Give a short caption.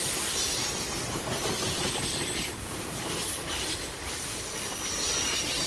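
Ringling Bros. and Barnum & Bailey circus train cars rolling past: a steady rumble of wheels on rail with faint clicks over the joints and high-pitched wheel squeal that comes and goes.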